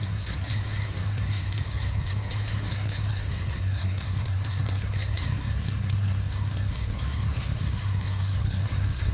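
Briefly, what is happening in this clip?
Ferrari 308 GTSi's 2.9-litre V8 idling steadily.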